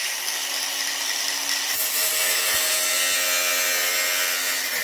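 Cordless Ryobi angle grinder running steadily, its disc cutting into a plastic dustpan; the plastic melts from the friction and speed of the disc rather than cutting cleanly.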